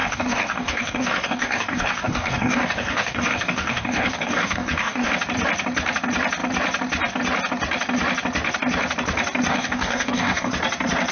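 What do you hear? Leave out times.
Vintage single-cylinder stationary engine running steadily, an even, rapid mechanical beat that does not pause.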